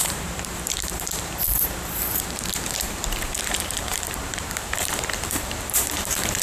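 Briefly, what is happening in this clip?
A snack wrapper being crinkled and handled.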